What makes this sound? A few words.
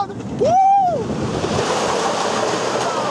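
roller coaster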